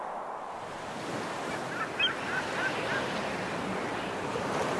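Steady rushing noise of waves, with a bird calling about five times in quick succession about two seconds in.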